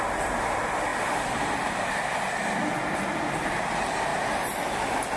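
A test train hauled by Class 73 locomotives passes through the station close by at speed. Its wheels and coaches make a loud, steady rushing rumble on the rails.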